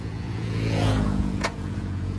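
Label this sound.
motorcycle engine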